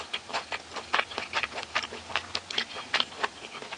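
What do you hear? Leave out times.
Close-miked chewing of japchae glass noodles and salted octopus.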